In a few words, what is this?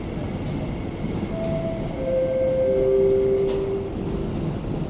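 train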